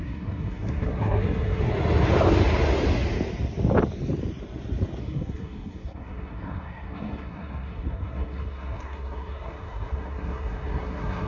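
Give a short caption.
Rumble of a Class 37 diesel locomotive approaching from a distance, mixed with wind buffeting the microphone.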